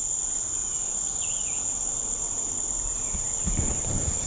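A steady, high-pitched chorus of insects, one unbroken shrill drone.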